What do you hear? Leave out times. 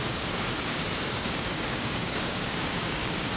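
Lake Creek Falls, a waterfall, pouring into a deep plunge pool, heard close up as a loud, steady rush of falling water.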